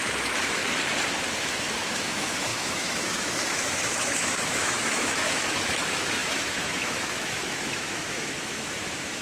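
Mountain water rushing along a narrow stone-lined channel: a steady, even rush of flowing water, a little fainter near the end.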